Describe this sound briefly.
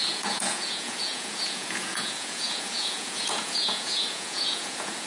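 Metal window fitting, a GU sliding carriage and its wire leg spring, being handled and worked loose.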